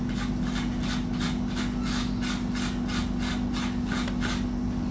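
A child's long hair being brushed: a rhythmic rubbing scrape of about four strokes a second that stops near the end.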